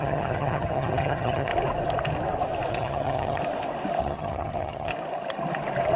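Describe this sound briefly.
Underwater ambience picked up by a camera in its waterproof housing: a muffled low water rumble that swells and fades, under a steady mid-pitched hum.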